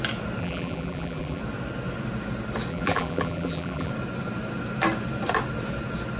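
Wooden spatula stirring garlic and herbs in a nonstick frying pan, knocking sharply against the pan about five times, over a steady background hum.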